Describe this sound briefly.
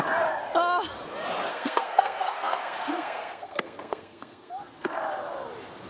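Tennis rally on clay.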